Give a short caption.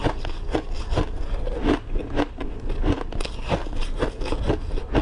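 Shaved ice being bitten and chewed close to the microphone: dense, continuous crunching and crackling of ice.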